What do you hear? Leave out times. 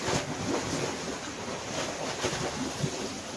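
Small waves of a calm Mediterranean Sea washing onto the beach, with wind rumbling on the microphone.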